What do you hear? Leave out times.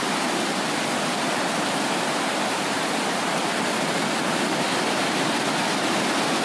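Ocean surf: small waves breaking and washing up a sandy beach, a steady rushing hiss that swells slightly and falls back.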